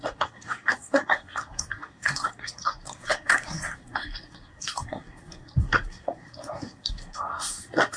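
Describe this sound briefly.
Mouth sounds of eating: chewing and crunching on mouthfuls of white rice and stir-fried okra, with many quick wet clicks and smacks in an uneven rhythm.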